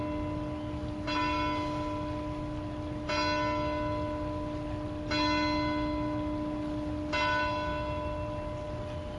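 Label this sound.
bell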